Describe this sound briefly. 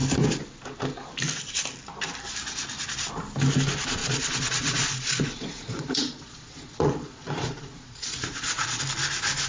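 Stiff plastic-bristled scrub brush scrubbing a wooden model ship in soapy water: a rapid, uneven back-and-forth rasping that comes and goes in stretches. A few sharp knocks and clatters come as the model is handled.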